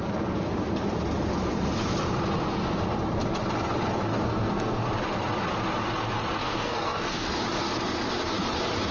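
Automatic rollover car wash at work, heard from inside the car's cabin: spinning brushes and water spray beating against the body and windows with a steady, loud rumble and hiss.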